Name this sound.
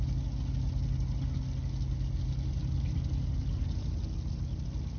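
boat engine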